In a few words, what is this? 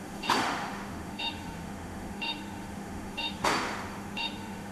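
patient monitor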